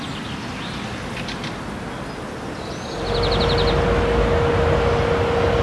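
Birds chirping over a quiet outdoor background. About halfway through, a steady low rumble with a constant hum sets in as an ЭП2Д DC electric multiple unit approaches along the line, and a bird trills over it.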